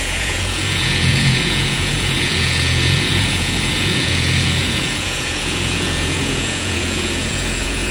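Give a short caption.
Bauer 7.5-amp, 6-inch long-throw random-orbit polisher running steadily on speed setting 3 with a steady hum, its foam polishing pad working polish over a car's painted hood.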